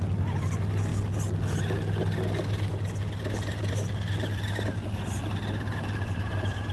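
Remo Hobby 1/10 RC crawler driving slowly: a faint whine from its electric motor and drivetrain that rises and falls a little, with scattered small clicks and knocks, over a steady low hum.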